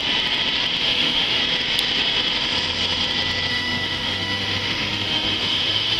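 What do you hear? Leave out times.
Sikorsky UH-60 Black Hawk's twin T700 turboshaft engines running during a ground engine run, a steady high-pitched whine.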